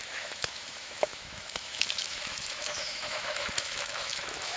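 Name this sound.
frying food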